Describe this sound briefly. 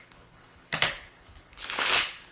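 A deck of tarot cards being shuffled by hand: a series of brief rustling riffles and snaps of the cards.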